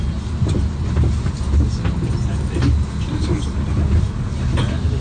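Steady low engine rumble heard from inside a London bus's passenger cabin, with occasional knocks and rattles of the bodywork.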